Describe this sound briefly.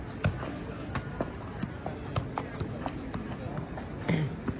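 A football being juggled and kicked on a paved square: irregular short thuds of the ball against feet.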